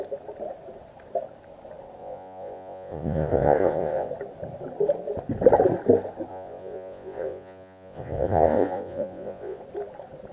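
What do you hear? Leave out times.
Scuba regulator exhaust.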